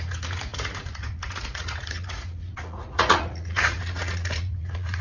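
Small clear plastic parts bag crinkling and rustling as hands open it and work the O-rings out, with many small rapid crackles and a couple of louder ones about three seconds in, over a steady low hum.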